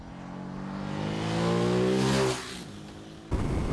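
Ducati Monster SP's 937 cc Testastretta desmo V-twin with Termignoni exhaust, accelerating out of a corner past the camera. Its note rises in pitch and grows louder for about two and a half seconds, then fades quickly as the bike goes by. A steady low wind rumble takes over near the end.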